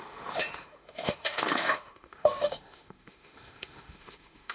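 Metal camping pot clinking and clattering, with its folding handles, as it is handled and set down on a wooden table after pouring, with a short ring from the metal about halfway through.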